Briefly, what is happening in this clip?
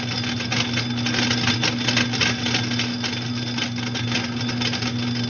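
Metal lathe running while a knurling tool presses a knurl into a spinning steel pin, a steady machine sound with a low hum.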